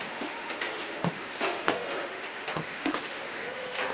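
A football being struck on a training pitch: several sharp thuds at irregular intervals, the loudest about two seconds in, with faint distant voices behind.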